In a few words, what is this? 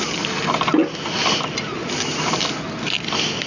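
motorcycle oil pump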